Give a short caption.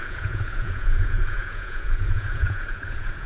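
Steady rush of a swollen river's current and rapid, heard from a paddled whitewater kayak.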